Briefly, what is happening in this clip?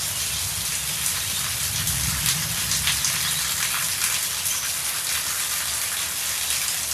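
Steady rain falling on corrugated metal roofs and wet concrete.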